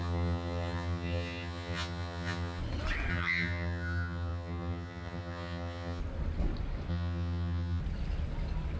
The Stade, Folkestone, Regno Unito - GG FolkestoneFishMarket-190524-h15